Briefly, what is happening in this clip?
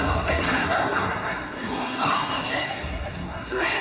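Indistinct voices of players and spectators echoing in a gym, over a basketball being dribbled on the court floor.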